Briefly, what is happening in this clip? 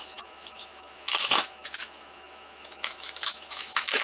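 Thin plastic card sleeve and rigid plastic toploader crinkling and rustling as a trading card is handled and sleeved.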